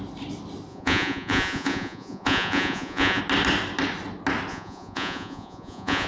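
Chalk writing on a chalkboard: an irregular run of about a dozen short, sharp taps and scrapes as letters are written, loudest in the middle of the run.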